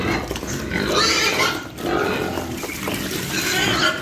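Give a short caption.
A group of piglets eating soaked bran mash at a trough, a steady, busy mix of wet eating noises and pig grunts.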